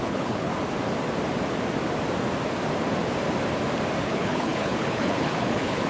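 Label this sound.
waterfall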